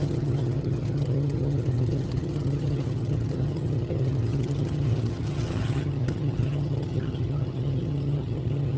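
Steady low hum of aquarium equipment such as an air pump or water pump, with a short hiss about five seconds in.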